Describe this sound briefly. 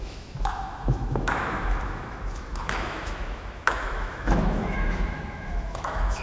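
Sparse, irregular light taps and clicks of celluloid-type table tennis balls bouncing, in a large echoing hall.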